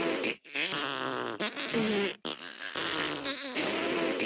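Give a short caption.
Blown raspberries: buzzing lip trills with a wavering pitch.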